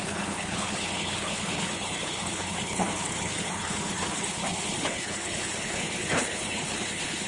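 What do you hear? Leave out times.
John Deere 5310 tractor's three-cylinder diesel engine running steadily while it works a tractor-mounted backhoe digging in sand, with a few sharp knocks.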